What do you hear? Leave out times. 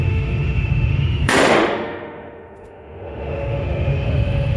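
Repeated gunshots ringing on in the echo of an indoor range: a Kar98k bolt-action rifle in 8mm Mauser firing among shots from other lanes.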